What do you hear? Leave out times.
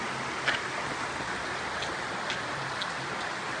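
Creek water flowing over shallow rock ledges, a steady rushing noise.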